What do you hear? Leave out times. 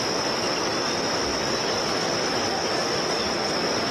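Steady, high-pitched trilling of crickets in an unbroken chorus.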